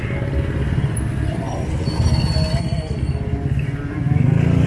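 Street traffic: motor vehicles and motorbikes running by, with a louder low rumble swelling in about four seconds in.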